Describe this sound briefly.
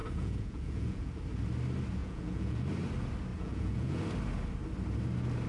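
Dodge Ram 1500's 5.9-litre V8 running, heard from inside the cab.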